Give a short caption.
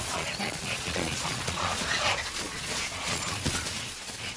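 A mountain gorilla family feeding in thick vegetation: irregular rustling and snapping of plants with short, soft animal grunts.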